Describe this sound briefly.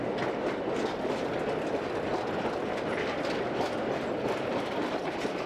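Narrow-gauge slate wagons of a gravity train coasting downhill, their wheels rumbling and clattering over the rails, heard from aboard a wagon.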